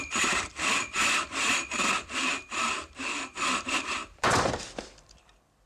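Hand saw cutting wood, quick even strokes about two and a half a second, ending in one longer, louder stroke that dies away.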